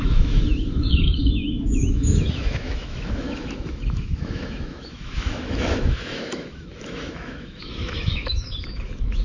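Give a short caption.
Birds singing.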